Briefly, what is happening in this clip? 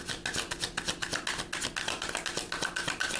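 A deck of reading cards being shuffled by hand.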